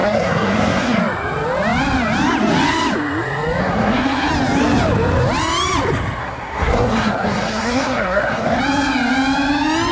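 Five-inch FPV freestyle quadcopter's brushless motors whining in flight, their pitch rising and falling steadily with the throttle. The throttle is cut briefly about six and a half seconds in, then the motors spool back up.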